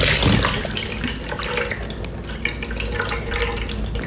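Wet slurping and sucking as a large piece of chili-oil-marinated seafood is bitten and sucked on, loudest in the first second, then softer wet smacks and clicks of chewing.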